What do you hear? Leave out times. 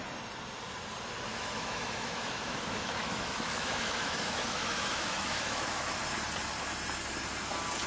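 A car's engine running with a steady rushing noise.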